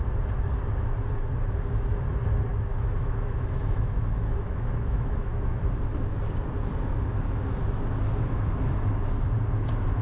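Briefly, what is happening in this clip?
Wind buffeting the microphone of an action camera on a moving bicycle: a steady low rumble.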